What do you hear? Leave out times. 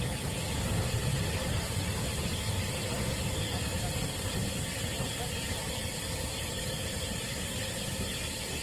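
Steam-hauled passenger train passing close by.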